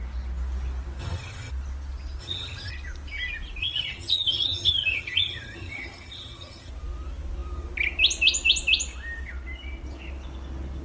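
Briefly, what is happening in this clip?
Songbirds chirping and calling.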